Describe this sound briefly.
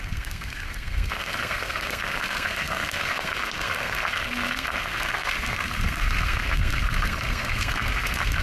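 Chicken pieces deep-frying in hot oil in a wide steel pan, a steady sizzle with many small crackles and pops.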